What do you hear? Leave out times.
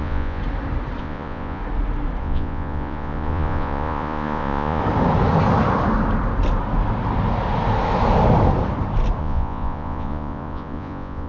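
Urban street traffic.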